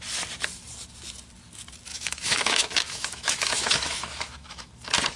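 Paper pages and journaling cards of a handmade junk journal rustling and flapping as they are handled and turned. The rustling is loudest for a stretch about two to three and a half seconds in, with one more brief burst near the end.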